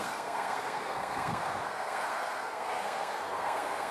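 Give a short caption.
Intercity passenger coaches rolling past at speed: a steady rush of wheels on the rails with a couple of dull low thuds.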